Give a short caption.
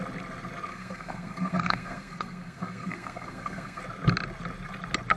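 Water rushing along the hull of a 420 sailing dinghy moving through chop, with several sharp slaps of waves against the hull.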